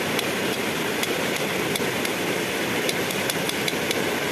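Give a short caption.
Steady rush of a small jungle stream running over rocks, with scattered light clicks and taps.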